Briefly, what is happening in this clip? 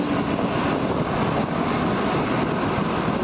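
Bajaj motorcycle ridden at road speed: the engine runs steadily under heavy wind noise rushing over the microphone.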